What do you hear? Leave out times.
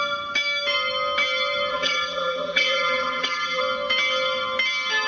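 Full peal of five Rincker-cast bronze church bells swinging in a small campanile, starting up.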